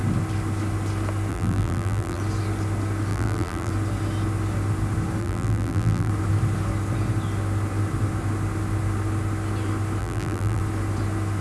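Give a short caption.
Steady low electrical hum with faint room noise, unchanging throughout.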